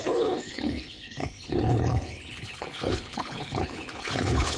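Wild boar grunting in several short, low grunts, the loudest about two seconds in and near the end.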